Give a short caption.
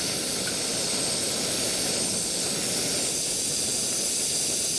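Small gas-canister backpacking stove burning.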